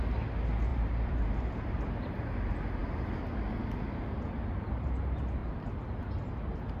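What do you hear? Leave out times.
Steady outdoor city ambience: a constant hum of traffic with a low rumble underneath and no distinct events.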